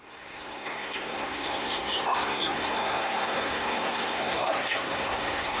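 Outdoor ambience that fades in from silence: a steady high-pitched insect drone, with a few faint bird chirps and small clicks.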